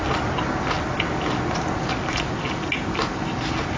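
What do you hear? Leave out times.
A man chewing a mouthful of crispy panko-breaded fish sandwich with his mouth closed.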